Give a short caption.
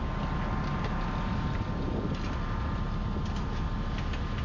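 Crab boat's engine running steadily with a steady whine above it, and a few scattered knocks from crab pot gear being handled on deck.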